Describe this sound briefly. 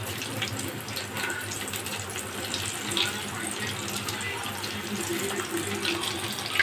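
Chicken pakoras deep-frying in hot oil in a steel kadhai.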